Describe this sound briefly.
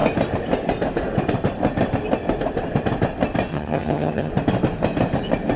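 Grand Canyon Railway 4960, a 2-8-2 Mikado steam locomotive, blowing its chime whistle in two long blasts and a short one.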